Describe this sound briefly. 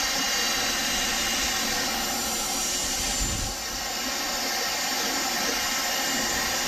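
Milwaukee cordless drill spinning an abrasive surface-conditioning disc against the metal flange of an exhaust header, cleaning the gasket mating surface. It makes a steady high whine.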